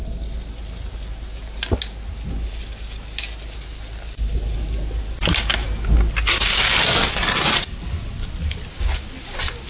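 Coarse pearl salt sprinkled by a gloved hand onto dough rolls on parchment paper: scattered light ticks, with a louder rustle for about a second just past the middle. Near the end comes a soft pastry-brush swish on a roll.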